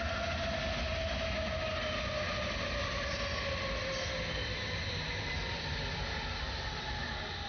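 Berlin S-Bahn electric train running past and drawing away, with a whine that falls steadily in pitch as it slows. The running noise of the wheels on the rails fades gradually.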